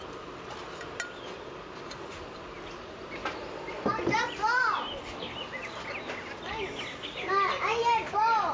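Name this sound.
child voice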